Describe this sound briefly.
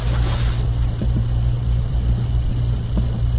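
Steady low electrical hum.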